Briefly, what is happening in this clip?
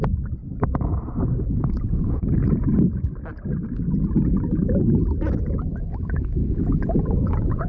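Camera dipped into seawater.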